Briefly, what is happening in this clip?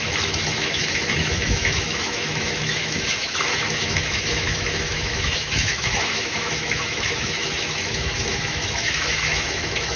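Water running steadily into a bathtub while hair is being washed.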